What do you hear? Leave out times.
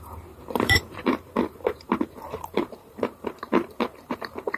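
Close-miked biting and chewing of crunchy chalk and clay.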